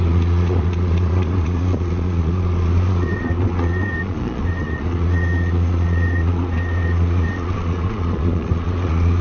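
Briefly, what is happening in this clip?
Komatsu PC210 hydraulic excavator's diesel engine running steadily with a deep hum as it digs soil.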